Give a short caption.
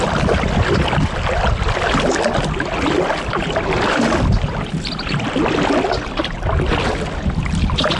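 Kayak paddling: the paddle blades dipping and splashing in the water in repeated irregular strokes, over a shifting low rumble of wind on the microphone.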